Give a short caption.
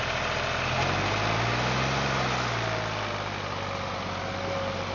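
John Deere tractor's diesel engine working under load, trying to pull a trolley loaded with a road roller out of deep sand while its rear wheels spin.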